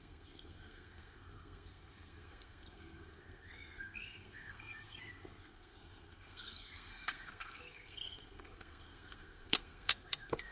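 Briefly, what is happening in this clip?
Small woodland birds chirping and singing.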